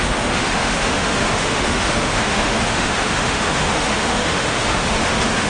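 Steady gentle rain, with faint individual drops ticking through it.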